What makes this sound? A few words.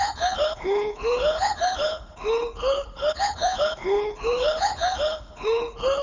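vocal clip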